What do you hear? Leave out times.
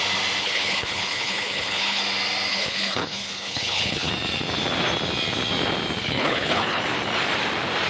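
Electric circular saw running and cutting through plywood.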